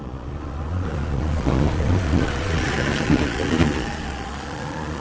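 A motor vehicle passing close by on the road: a low engine hum with tyre and road noise that swells to a peak about halfway through, then eases off.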